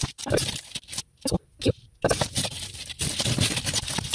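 Hands rummaging through a tangled pile of costume jewelry, metal chains and beads rustling and lightly clinking in irregular scrapes and clicks. It goes nearly quiet for about a second partway through, then the rustling and clinking picks up again, denser.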